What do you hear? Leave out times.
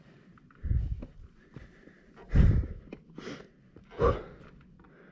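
A person breathing hard close to the microphone.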